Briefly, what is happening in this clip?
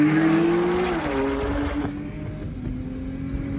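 Two cars accelerating hard in a roll race: engine notes climbing steeply and dropping back at upshifts, with the BMW's rear tires spinning on launch.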